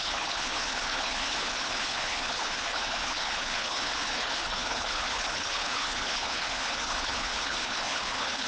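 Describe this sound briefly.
Shallow, rocky creek running over stones: a steady, even rush of flowing water.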